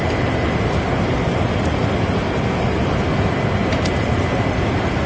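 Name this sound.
ambient noise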